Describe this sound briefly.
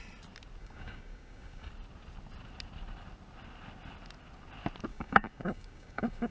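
Wind buffeting the microphone in a steady low rumble, with scattered clicks and knocks from a climber's hands, shoes and gear against the rock.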